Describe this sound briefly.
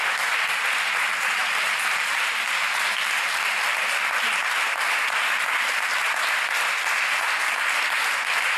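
Audience applauding steadily, a long run of dense clapping without a break.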